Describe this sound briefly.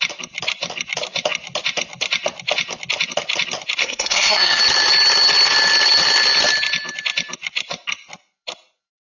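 Wind-up twin-bell alarm clock ticking faster and faster.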